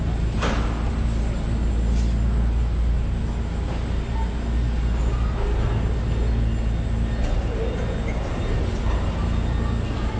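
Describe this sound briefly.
A steady low mechanical rumble and hum.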